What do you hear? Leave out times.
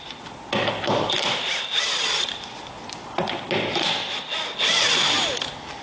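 A DeWalt XR cordless impact wrench undoing the wheel bolts, in a series of short bursts of rapid hammering with a high motor whine, with quieter gaps between them.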